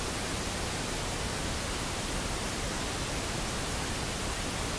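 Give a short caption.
Steady pink noise, an even soft static hiss like a radio not tuned to a station, unchanging throughout.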